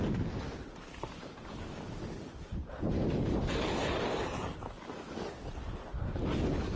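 Skis scraping and carving through chopped-up snow on a downhill run, with wind rushing over the camera microphone. The noise swells loudly with each turn, three times.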